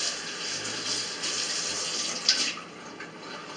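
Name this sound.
running water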